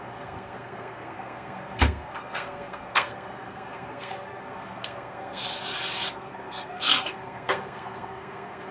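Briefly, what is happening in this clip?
Cordless battery drill boring into a metal mounting bracket. A few knocks and clicks of handling come first.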